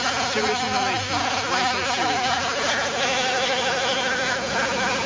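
Dremel 4000 rotary tool with a sanding drum grinding along the cut edge of a plastic bumper cover. It makes a steady high-pitched whine that wavers slightly as the drum bears on the plastic, smoothing the freshly cut edge.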